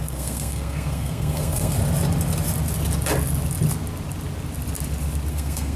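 Fabric of a Roman shade rustling, and its hook-and-loop (Velcro) strip crackling faintly as hands press the shade onto the head rail. There are a couple of small clicks about three and a half seconds in, over a steady low hum.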